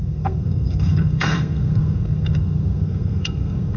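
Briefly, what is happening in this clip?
Steady low rumble with scattered clicks and knocks.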